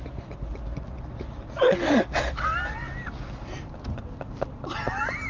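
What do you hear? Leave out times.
A man laughing, mostly quiet and stifled.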